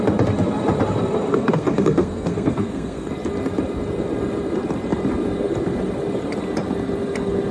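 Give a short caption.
Small ride-on electric train running along backyard track: a steady motor whine under the clicking of steel wheels over the rails.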